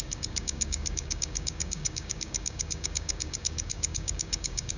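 Clock ticking: rapid, even ticks, about eight a second.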